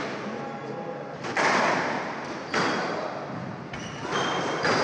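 Squash rally: the ball struck by rackets and smacking off the court walls, sharp impacts about once a second, each ringing on in the enclosed court. The loudest hit comes about one and a half seconds in.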